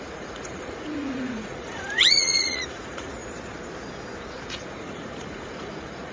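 A single high-pitched animal call, less than a second long, rising in pitch and then holding, about one and a half seconds in, over a faint steady background hiss.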